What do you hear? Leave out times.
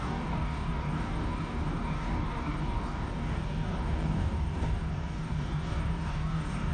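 Kinki Sharyo light rail car running along the track: a steady low rumble with a thin, steady high tone running through it.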